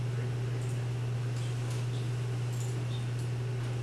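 A steady low hum runs on without change, with a few faint clicks over it.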